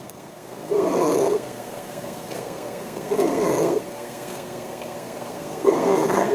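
Domestic cat purring in three rough, rumbling bursts, each under a second long and about two and a half seconds apart.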